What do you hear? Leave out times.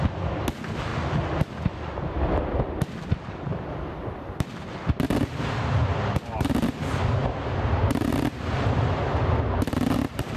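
Daytime fireworks.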